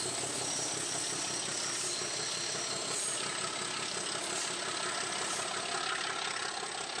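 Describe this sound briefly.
Class 749 'Bardotka' diesel locomotive 749.039.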